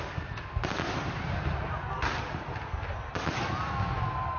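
Fireworks display: four sharp bangs of aerial shells bursting, roughly a second apart, over a steady low rumble.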